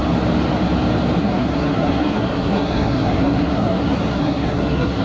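Fire trucks' diesel engines running steadily, a constant loud drone with a steady hum in it.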